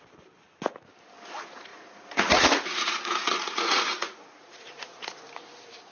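Coins rattling and clinking inside a glass jar, loudest in a sudden burst about two seconds in, followed by lighter clicks and paper rustling as an envelope is handled.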